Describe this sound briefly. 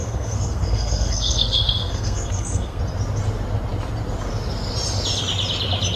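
Birds chirping and singing repeatedly.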